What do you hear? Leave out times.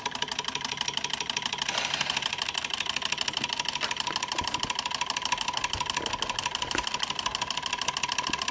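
Pre-1910 Bing 135/11 Stirling hot-air model engine running steadily, its mechanism making a fast, even rattle.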